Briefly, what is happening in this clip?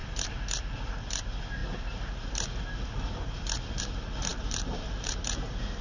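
C&O 1309, a Baldwin 2-6-6-2 Mallet steam locomotive, approaching slowly under steam: about a dozen sharp, hissing exhaust chuffs at an uneven beat, often in quick pairs, over a steady low rumble.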